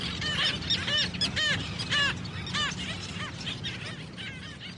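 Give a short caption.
A flock of birds calling, many short arching calls overlapping in a dense chorus over a steady low background.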